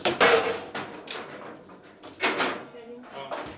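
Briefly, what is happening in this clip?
Table football play: the ball being struck by the rod-mounted players and the rods rapping against the table in irregular clusters of sharp knocks and thuds.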